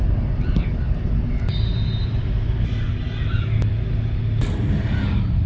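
Steady low rumble of road and engine noise from a vehicle in motion, heard from inside, with a few faint light clicks.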